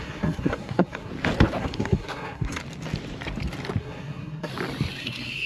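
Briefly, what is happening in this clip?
Wind and water noise around a small fishing boat.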